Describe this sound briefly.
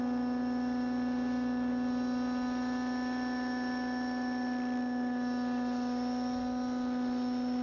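Thunder Tiger Raptor 90 SE radio-controlled helicopter hovering, its O.S. nitro engine and rotor giving a loud, steady drone at one unchanging pitch.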